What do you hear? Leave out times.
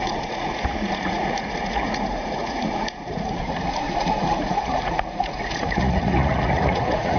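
Muffled underwater noise picked up by a diver's camera.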